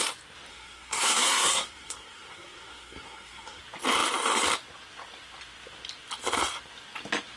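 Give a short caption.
A person slurping instant spicy seafood noodles (jjamppong) off chopsticks.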